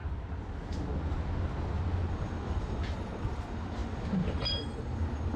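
A steady low rumble, with a few light knocks of butchering at a wooden chopping block and one sharp metallic clink.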